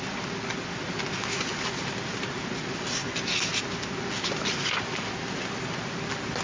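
Tarot cards being handled in a quiet room: light rustles and a few soft clicks, the sharpest a little before five seconds in, then a short clatter of card against card near the end as one is drawn from the propped-up spread.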